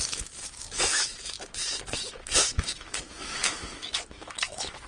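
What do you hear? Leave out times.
Close-miked chewing of a bite of rice and marinated shrimp wrapped in two sheets of roasted laver.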